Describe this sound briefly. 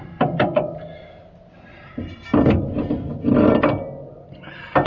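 A steel pry bar levering and scraping against the Sno-way plow's steel mount: irregular scrapes and clanks.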